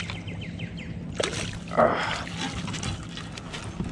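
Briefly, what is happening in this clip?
A hooked fish splashing and thrashing at the water's surface beside a kayak, several separate splashes.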